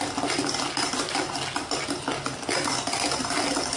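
A utensil stirring a thick, sticky honey batter in a glass bowl: a steady run of wet scraping with quick small taps against the glass.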